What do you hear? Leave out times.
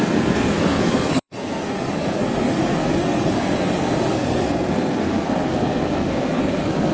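Breaking ocean surf and whitewater washing in.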